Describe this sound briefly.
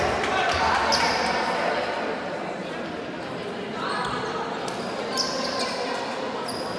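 Basketball game in a sports hall: a ball bouncing on the wooden court under spectators' chatter.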